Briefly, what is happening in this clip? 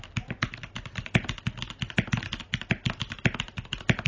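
Vortexseries VX5 mechanical keyboard fitted with Gateron Yellow linear switches being typed on fast and continuously.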